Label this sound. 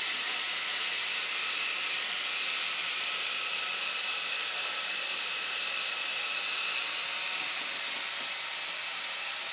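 hair dryer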